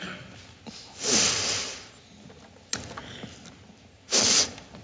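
A man breathing close to a headset microphone: one breath about a second in and a sharper, shorter breath near the end, with a single light click between them.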